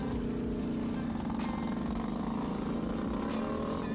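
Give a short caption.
Off-road vehicle engine running at a fairly steady pitch.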